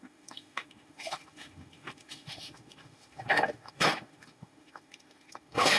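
Cats eating: small wet clicks of chewing and licking, with louder bursts of rustling noise, two about four seconds in and one near the end.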